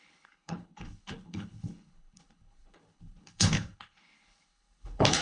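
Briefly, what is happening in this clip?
Hand tools being worked and knocked at a shower valve and tub: a string of clicks and knocks.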